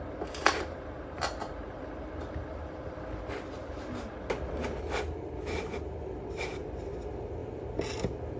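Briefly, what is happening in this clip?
A chinchilla nosing and scrabbling at a wooden box: soft scratching and rubbing with scattered light clicks of teeth or claws on the wood.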